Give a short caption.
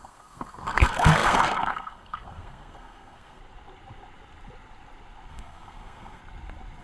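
Muffled creek water recorded underwater.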